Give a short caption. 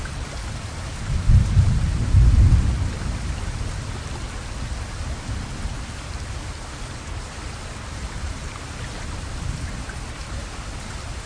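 Heavy rain falling steadily, a constant even hiss.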